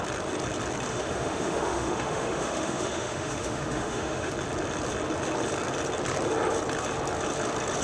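Turner recumbent bicycle rolling along a paved path, heard from a camera mounted on the bike: a steady rush of wind and rolling noise.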